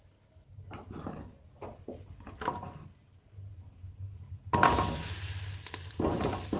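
Cauliflower florets tipped into hot spiced oil in a steel pressure cooker: a few light knocks of florets and bowl against the pot, then a little past halfway a sudden sizzle as the wet florets hit the oil.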